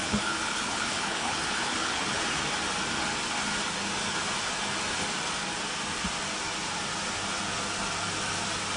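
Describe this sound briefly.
Steady running noise of a horse-powered sawmill's machinery, its drive shafts, belts and carriage turning, with no saw cut heard.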